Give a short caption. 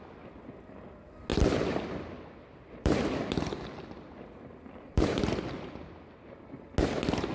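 Fireworks display.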